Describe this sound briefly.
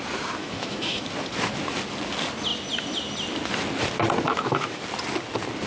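Rustling and crinkling of adhesive tape being wound around a Great Dane puppy's cropped ear.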